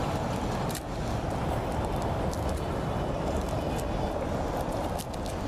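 Steady road traffic noise: a continuous rumble of passing cars, with a few faint clicks on top.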